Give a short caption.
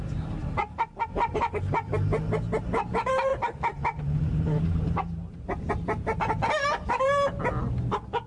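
Barnevelder hens clucking, a busy run of short bending calls with a few brief lulls.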